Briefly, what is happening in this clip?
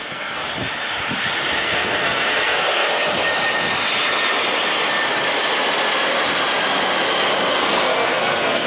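Boeing 747-400's four Pratt & Whitney PW4000 turbofans passing close on final approach.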